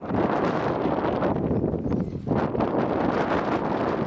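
Wind buffeting the microphone over the turning-over of a two-wheel walking tractor's engine being hand-cranked, starting abruptly a moment in as the sound cuts in.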